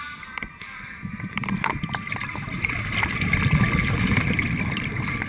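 Scuba diver's regulator exhaust heard underwater: a low bubbling rumble that builds from about a second in, with a sharp knock about one and a half seconds in.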